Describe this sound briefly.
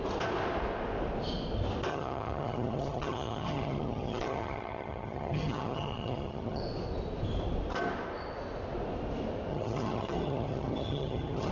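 Squash rally.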